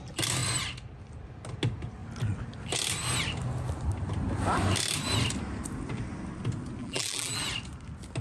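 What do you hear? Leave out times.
Impact wrench in six short rattling bursts, loosening the lug nuts on a car's rear wheel.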